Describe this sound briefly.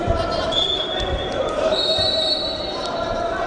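Arena ambience during a wrestling bout: a steady hum of crowd chatter and calls from coaches, with scattered thuds of wrestlers' feet and bodies on the mat.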